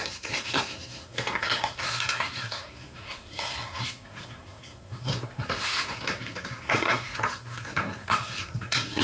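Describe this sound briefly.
A sheet of A4 printer paper being folded and creased by hand, rustling and sliding on a wooden table in short, irregular rustles.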